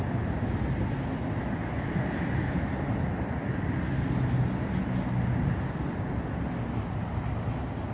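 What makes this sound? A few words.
vehicle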